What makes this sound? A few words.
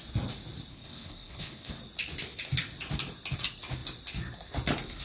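horse hooves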